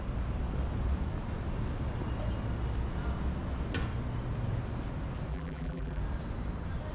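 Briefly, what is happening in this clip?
City street traffic: cars passing and a steady road rumble.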